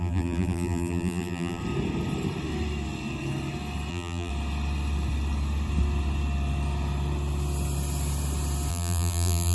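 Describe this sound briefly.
Diesel engines of heavy construction machinery running in a steady low drone.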